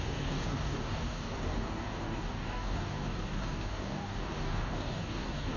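Mackerel grilling on a wire mesh over a charcoal yakiniku grill, fat dripping into the coals and sizzling and crackling as flames flare up, over a steady low hum.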